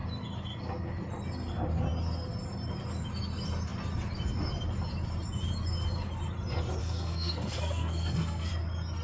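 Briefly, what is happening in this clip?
Bulldozer's diesel engine running steadily, with high metallic squealing and squeaking from its steel crawler tracks as it moves.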